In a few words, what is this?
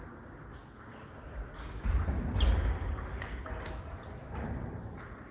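table tennis ball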